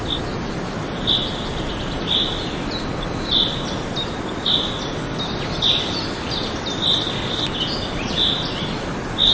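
A bird repeating a short, high call about once a second over a steady background hiss.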